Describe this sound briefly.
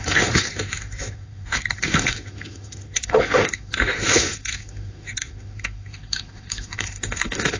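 Snap-off utility knife blade cutting and carving bars of soap.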